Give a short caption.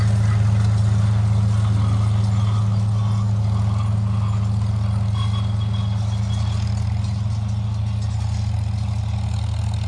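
Farmall 450 tractor's four-cylinder engine working under load while pulling a grain drill.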